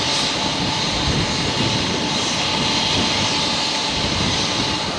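Wind buffeting the microphone: an uneven low rumble under a steady rushing hiss.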